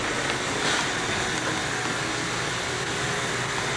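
A steady, even rushing noise from a running machine, such as a blower or fan, unchanged in level.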